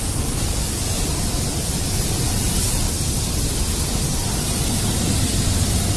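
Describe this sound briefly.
Compressed-air gravity-feed spray gun hissing steadily while spraying primer onto a car's rear bumper.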